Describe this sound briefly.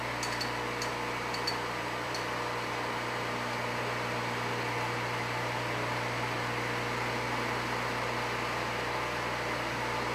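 Metal lathe running while a single-point tool cuts a thread in round stock.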